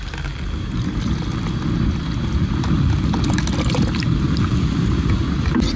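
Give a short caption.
Cooking handling noises: scattered clinks and taps of utensils over a low rumble.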